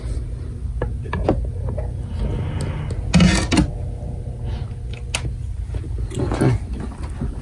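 Scattered light clicks and knocks of a tennis racket being handled in a swing-weight measuring machine, over a low steady room hum, with one louder knock about three seconds in.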